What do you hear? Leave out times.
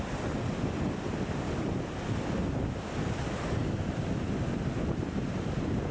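Loud, unsteady wind noise buffeting the microphone outdoors.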